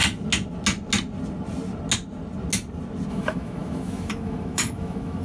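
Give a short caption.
Hand hammer striking red-hot steel guides clamped in a vise, shaping them around a square bar: a few blows.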